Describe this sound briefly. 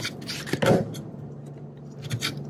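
Clicks and knocks of a CV axle shaft and its metal parts being handled and set down on a stainless-steel workbench.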